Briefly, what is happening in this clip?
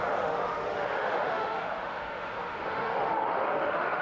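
de Havilland Sea Vixen's twin Rolls-Royce Avon turbojets on a low pass with the undercarriage down.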